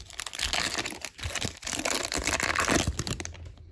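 Foil wrapper of a Topps 2023 Series 2 baseball card pack crinkling and crackling in the hands, in quick irregular bursts that die away near the end.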